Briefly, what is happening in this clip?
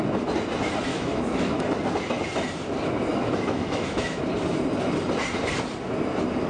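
Heritage electric streetcar running along its track, heard from on board: a steady rumble with repeated clicking of the wheels over rail joints.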